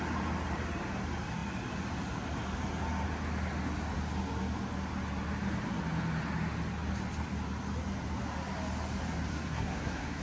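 City street traffic: a steady low engine hum from vehicles, over an even hiss of road noise.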